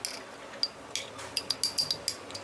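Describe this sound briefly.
Metal spoon clinking and scraping against the side of a small cup while stirring a thick mix of ground coconut and apricot jam, in quick irregular taps.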